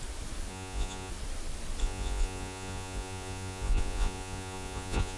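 A few light clicks over a steady low rumble, with two sharper clicks about three and a half and five seconds in, the second the loudest.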